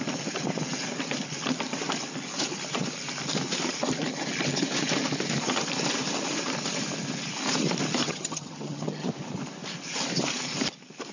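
Mountain bike riding down a dirt trail: steady tyre and trail noise with frequent clicks and rattles from the bike, dropping off briefly near the end.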